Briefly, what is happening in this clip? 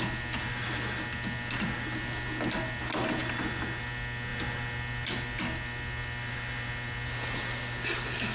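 Three-jaw lathe chuck being worked open and shut, with irregular metallic clicks and knocks as a short steel tube is set and clamped between the jaws, over a steady low hum.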